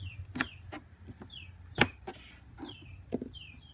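A kitchen knife cutting through an eggplant onto a plastic cutting board: several sharp knocks, the loudest about halfway. Behind them, birds peep with short, high, falling chirps that keep repeating.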